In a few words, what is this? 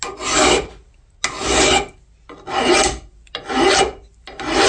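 file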